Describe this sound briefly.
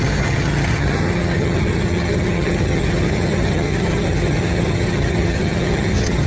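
An engine running steadily at a constant speed, its low hum unchanged throughout.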